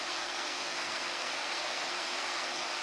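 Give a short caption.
Shallow stream running steadily, an even rush of flowing water.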